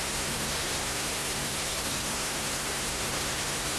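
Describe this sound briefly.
Loud, steady hiss of static noise covering the sound track.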